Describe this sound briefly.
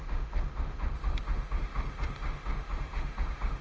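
Fishing boat's inboard engine running steadily, with a fast, even pulse.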